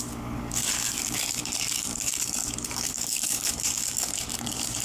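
Clear plastic packaging on a toy makeup brush crinkling as it is handled, starting about a second in as a dense, continuous crackle.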